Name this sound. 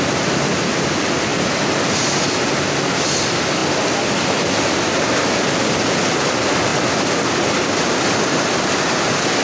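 ocean waves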